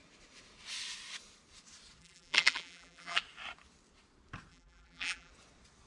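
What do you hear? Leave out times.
Irregular scraping and clicking of a hand tool worked against metal inside a tractor's rear axle brake housing.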